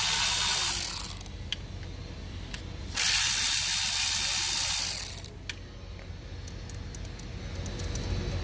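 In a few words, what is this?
power ratchet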